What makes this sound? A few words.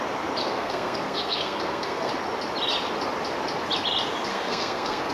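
bird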